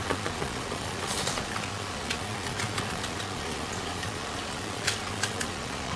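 Light metal clicks of a teaspoon tapping and scraping against a small glass dish and a mixing bowl, several quick ones at first, then a few scattered, over a steady low hum.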